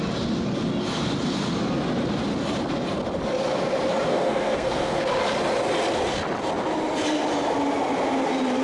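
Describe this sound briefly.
London Underground Bakerloo line train, 1972 Stock, pulling into the platform: a loud, steady rumble of wheels on rail.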